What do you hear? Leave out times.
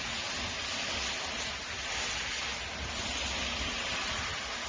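Steady outdoor noise of light rain and street traffic, with wind rumbling unevenly on the microphone.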